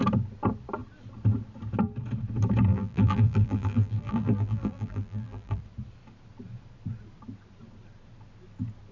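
A rapid, irregular run of knocks and thumps on a small fishing boat's hull and deck for about six seconds, then it goes much quieter.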